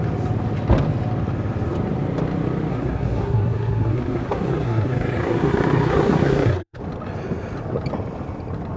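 City street traffic: car engines running close by, with steady road noise. The sound drops out for a moment about seven seconds in and comes back quieter.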